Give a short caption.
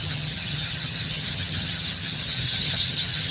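Steady outdoor ambience of a high, even insect chorus, with a finer pulsing buzz just below it and a faint low rumble underneath.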